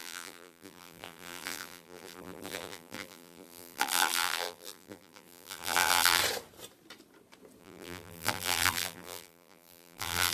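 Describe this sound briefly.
Snow shovel blade scraping and scooping snow across deck boards: repeated rough scrapes at an uneven pace, mostly short.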